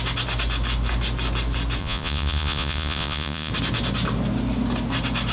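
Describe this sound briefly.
Rapid dry scratching strokes as the cut edge of a small vegetable-tanned leather piece is rubbed back and forth by hand.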